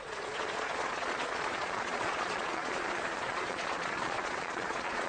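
Applause from a crowd, swelling quickly at the start and then holding steady.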